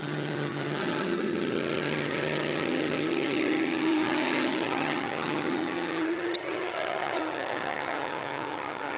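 Chevrolet Monte Carlo SS drag car held at steady revs on the start line, then launching about a second in. The engine note climbs as it pulls hard away down the strip, then drops back a couple of seconds before the end.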